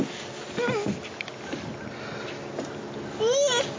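A toddler's wordless high-pitched squeals: a short one about a second in and a longer wavering one near the end, with a light knock on the plastic slide at the start.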